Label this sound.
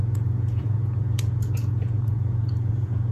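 hum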